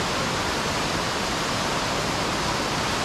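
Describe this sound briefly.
Mountain river rushing through a narrow rock gorge as white-water rapids and a small waterfall.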